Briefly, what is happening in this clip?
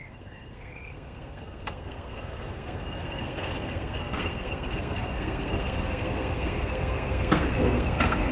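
OO gauge model train running on the layout's track: a rumble of wheels on rail that grows steadily louder as the train approaches, with a steady high motor whine and occasional sharp clicks.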